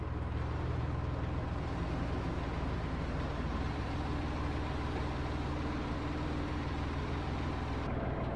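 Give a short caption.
A motor vehicle's engine running steadily.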